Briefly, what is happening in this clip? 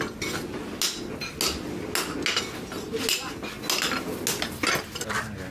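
Hand hammer striking a red-hot cleaver blank of leaf-spring steel on a cylindrical steel anvil block.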